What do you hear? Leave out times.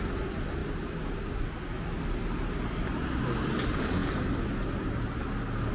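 Street traffic: cars passing one after another over a steady low road rumble, the sound swelling and fading with each vehicle.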